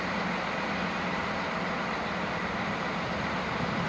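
Two coupled DB class 641 diesel railcars with their engines running steadily, a constant low hum under an even wash of noise.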